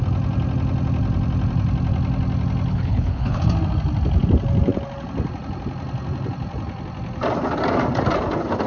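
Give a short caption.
Engine of a KL Truck feed truck running steadily, with a few sharp metallic knocks.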